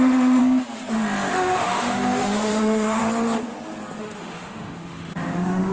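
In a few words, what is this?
rally car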